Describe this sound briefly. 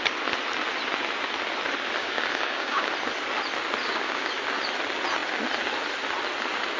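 Steady rain falling on garden foliage and netting, an even hiss throughout.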